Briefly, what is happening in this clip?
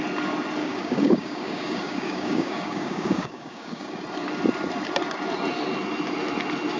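Fire engine pump running steadily with a constant-pitch hum.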